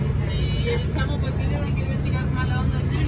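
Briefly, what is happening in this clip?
City bus heard from inside the cabin.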